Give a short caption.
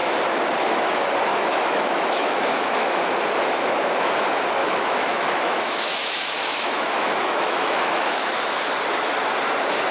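Vintage New York City subway train running through an underground station at speed without stopping: a steady loud rumble and clatter of steel wheels on the rails.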